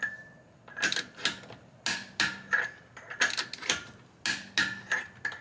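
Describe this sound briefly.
Long-handled hand ratchet clicking as the lug nuts are run down on a wheel.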